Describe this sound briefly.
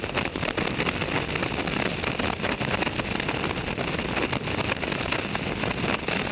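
Onboard sound of a Caterham Seven race car at racing speed: its engine running hard under a steady rush of wind on the open car.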